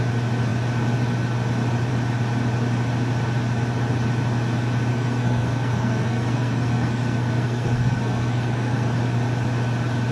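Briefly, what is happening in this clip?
A steady low mechanical hum with a thin higher tone and even hiss, unchanging throughout.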